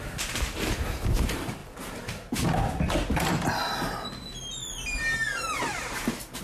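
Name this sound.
footsteps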